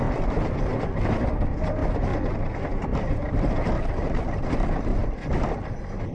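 Loud rumble and rattle of a car driving over a broken, potholed asphalt road, picked up by a dash camera's microphone, with many small knocks from the bumps.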